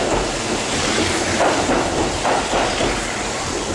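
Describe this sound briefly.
Kintetsu 23000 series Ise-Shima Liner electric train pulling away.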